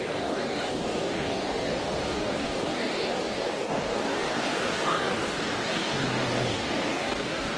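Ocean surf washing steadily onto a sandy beach, with a few faint high chirps over it.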